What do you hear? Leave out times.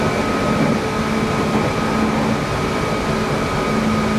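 Running sound of a Seibu 4000 series electric train, heard inside a passenger car: a steady rumble of wheels on rail under the whine of the traction motors and gears. The whine tones sink slowly in pitch.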